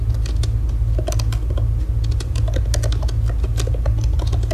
Sound effects > Objects / House appliances
Clicking and clacking of keyboard typing